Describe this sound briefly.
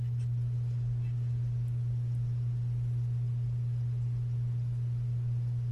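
Steady low hum of a submersible tank pump heard underwater.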